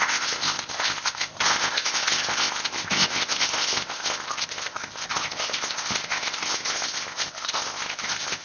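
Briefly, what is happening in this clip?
Clear plastic bag crinkling as a stack of plastic model-kit sprues is handled inside it and drawn out, with scattered light clicks of the hard plastic sprues knocking together.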